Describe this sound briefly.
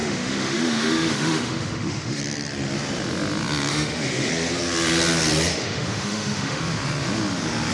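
Motocross dirt bike engines revving up and down as the bikes ride around an indoor arena dirt track, the pitch climbing and dropping again and again.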